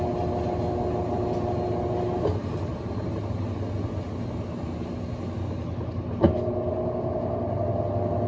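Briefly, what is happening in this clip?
Colormaq LCA12 top-loading washing machine spinning between rinses.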